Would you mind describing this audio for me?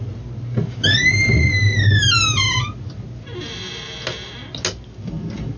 Sound effects > Human sounds and actions
Various Door Sounds - Knocking, Opening/Closing, Rattling
recorded on an audio technica at8035 as a test, just wanted to see how the directionality sounded from across the room- figured i'd throw it up here in case the sounds were of any use to anybody!